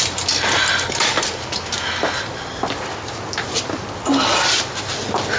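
Scuffling, footsteps and several sharp knocks and clatters as two people lift a fallen woman back into a wheelchair.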